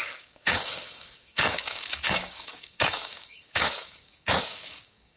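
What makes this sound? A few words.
chopping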